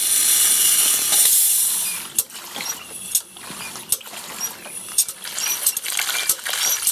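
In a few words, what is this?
steam pump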